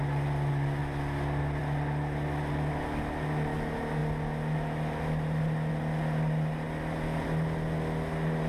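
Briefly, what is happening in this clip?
A small fishing boat's engine running under way.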